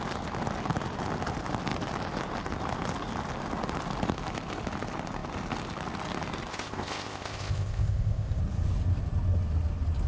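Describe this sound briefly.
Strong wind with rain hissing against a small boat's fabric canopy at night, rough enough that the boat drags anchor.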